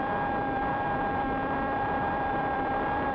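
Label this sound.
drone motor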